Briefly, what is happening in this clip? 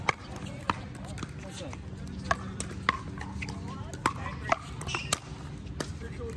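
Pickleball paddles striking a hard plastic ball: a series of sharp pocks at irregular intervals, some of them from rallies on other courts.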